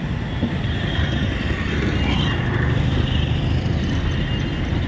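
Steady low rumble of a running motor vehicle, engine and road noise.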